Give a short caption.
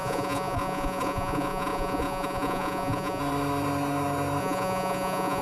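Steady electric hum made of several constant tones, with no change in pitch or level.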